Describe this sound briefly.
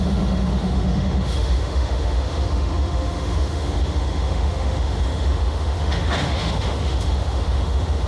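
BNSF diesel-electric helper locomotive running with a steady low rumble as it creeps up to couple onto the rear of a container train.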